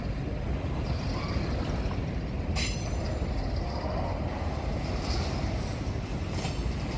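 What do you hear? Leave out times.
Empty grain hopper cars rolling slowly along the track: a steady low rumble with a few sharp clanks.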